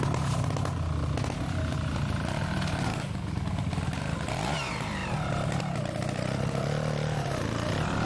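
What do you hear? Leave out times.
Trial motorcycle engine revving up and down in repeated throttle bursts as it works through a section, with scattered knocks and clatter.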